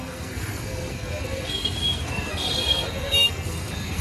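Busy street traffic heard from an open auto-rickshaw in motion: a steady low rumble of vehicles and road, with a few short vehicle horn toots in the middle and second half.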